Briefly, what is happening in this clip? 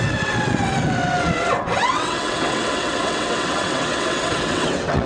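Electric press-fitting tool's motor whining as its jaw crimps a Mapress carbon steel press fitting onto the pipe.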